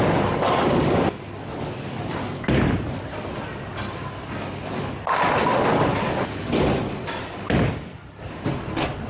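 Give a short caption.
Bowling alley sounds.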